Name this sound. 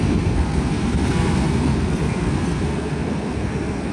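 ocean waves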